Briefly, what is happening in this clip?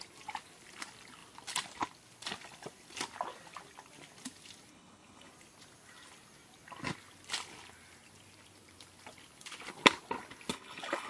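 Hands groping and scooping through thick wet mud and shallow muddy water, hunting eels in their holes.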